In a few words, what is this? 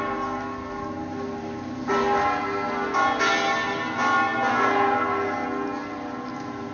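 church bell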